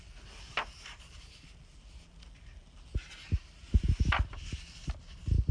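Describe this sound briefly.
Paper sketchbook pages turned by hand.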